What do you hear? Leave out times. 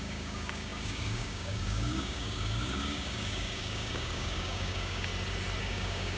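A vehicle engine idling steadily.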